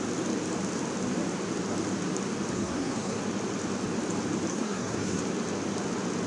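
Blended spice paste of garlic, onion, green chillies and fresh turmeric sizzling in hot oil in a non-stick wok as it is sautéed: a steady frying hiss with a few faint ticks.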